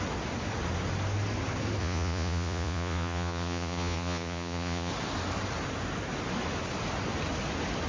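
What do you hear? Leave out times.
A small waterfall pouring over rock, a steady, loud rush of falling water heard close up.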